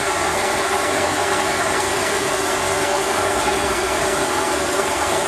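Holden VZ Commodore's 3.6 L Alloytec V6 idling steadily, seen from underneath, while the freshly refilled 5L40E automatic transmission warms toward 30–50 degrees for its fluid-level check at the check plug.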